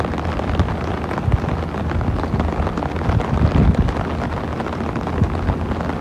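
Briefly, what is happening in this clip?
Rain falling steadily on a clear plastic umbrella canopy.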